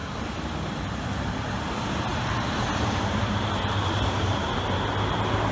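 Street traffic, with cars passing and a SEPTA PCC streetcar approaching on the Girard Avenue line, the running noise building steadily louder as the streetcar draws near.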